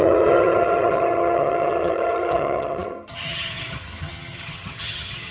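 Steam whistle of the C56 steam locomotive blowing one long, steady, multi-toned blast that stops about three seconds in. Short hisses of steam follow.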